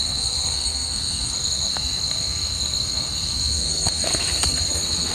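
Steady evening chorus of crickets and other insects, several high, even trills layered together, with a shorter chirp repeating about twice a second through the first few seconds. A few soft clicks and rustles come in during the second half.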